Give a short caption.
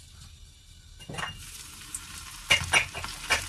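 Almond-crumb-coated chicken balls deep-frying in hot oil, sizzling with scattered pops.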